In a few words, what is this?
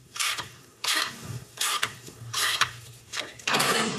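ratchet wrench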